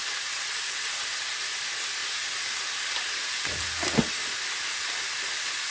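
Chicken and potato filling sizzling steadily in oil in a frying pan, with a couple of light knocks about four seconds in.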